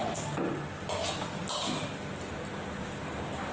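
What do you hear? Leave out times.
Instant noodles being slurped and chewed, with a fork clinking and scraping against a metal wok many times, over a low steady hum.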